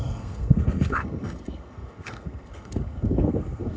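Irregular low thumps and knocks of footsteps on asphalt and a handheld phone camera being moved, with low wind rumble on the microphone.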